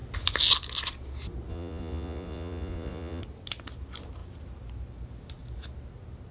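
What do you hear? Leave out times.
Apple AirTag's cardboard packaging being opened and handled: scattered taps, clicks and paper rustles.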